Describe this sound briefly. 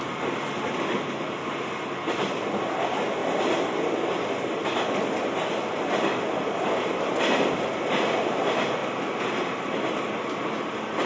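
Kanto Railway KiHa 2200-series diesel railcar heard from inside the passenger cabin while running on the line: a steady rumble of the engine and wheels on the rails.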